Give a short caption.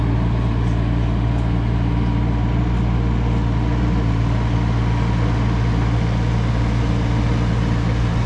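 Kubota U25 mini excavator's diesel engine running steadily as the machine tracks up the loading ramps onto a trailer.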